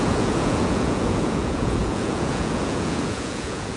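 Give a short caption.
Small sea waves washing up the beach, foam rushing and hissing over wet sand.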